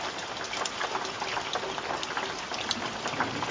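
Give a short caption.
Steady rain falling, with many separate drops striking nearby surfaces in quick, uneven clicks over a constant hiss.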